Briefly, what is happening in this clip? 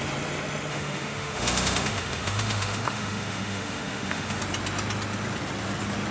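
A vehicle engine running and revving, its pitch rising and falling again and again, with tyre and road noise on a wet dirt road.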